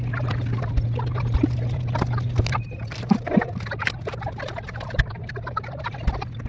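Scattered light clicks and taps of small laser-cut wooden model parts being handled on a tabletop, with a low steady hum that stops about halfway through.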